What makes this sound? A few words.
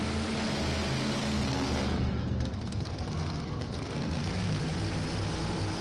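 monster truck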